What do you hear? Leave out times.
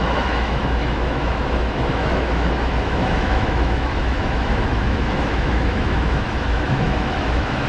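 Inside a JR Musashino Line commuter train running at speed: a steady rumble of wheels and running gear.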